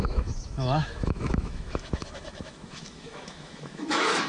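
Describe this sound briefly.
Close-up handling noise of climbing gear and camera: a run of sharp clicks and knocks.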